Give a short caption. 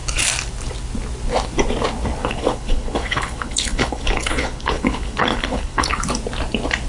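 Portuguese egg tarts (pastel de nata) being eaten: the flaky pastry crust crunches and crackles with each bite, between stretches of chewing, with a few louder crunchy bites.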